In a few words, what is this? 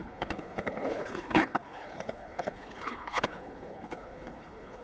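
skateboard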